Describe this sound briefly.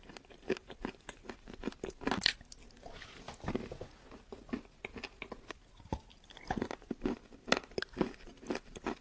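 Close-miked biting and chewing of a soft, crumbly food eaten by hand, with wet mouth sounds and irregular small crunches and clicks.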